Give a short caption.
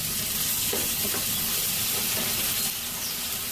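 Red and green capsicum and onion stir-frying in oil in a stone-coated frying pan: a steady sizzle, with a wooden spatula scraping and knocking against the pan.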